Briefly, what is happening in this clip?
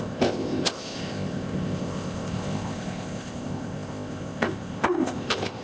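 Chevrolet 350 V8 idling steadily after a rev.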